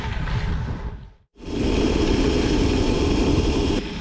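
Wind rush on a chest-mounted microphone under a cycling jersey and the rumble of gravel-bike tyres on a dirt road. The sound fades out briefly just under one and a half seconds in, comes back louder with a strong midrange rush, and drops in level near the end.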